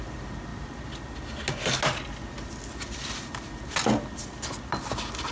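Paper and a notebook being handled on a tabletop: a few short rustles and soft knocks as a tissue is moved aside and a notebook is set down and opened. The loudest knock comes past the middle, and a quick cluster of rustles follows near the end.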